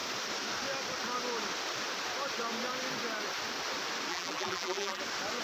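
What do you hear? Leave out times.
Fast-flowing mountain river rushing over rocks in white-water rapids, a loud steady roar close at hand. Faint voices of people talking can be heard under it.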